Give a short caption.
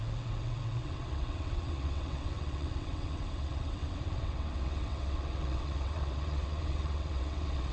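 Cessna 172's piston engine and propeller droning steadily in cruise flight, heard inside the cockpit.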